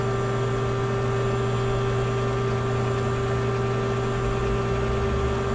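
A steady electrical hum made of several constant tones, unchanging throughout, with no other sounds.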